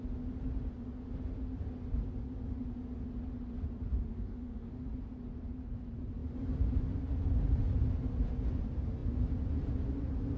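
Snowstorm wind ambience: a steady low rumble with a constant droning hum, swelling louder about six and a half seconds in.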